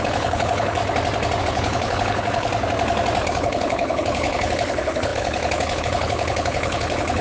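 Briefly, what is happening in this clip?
Engine of a road-tarring bitumen sprayer running steadily, with a constant whine over a fast, even chugging, as hot tar is sprayed onto the road.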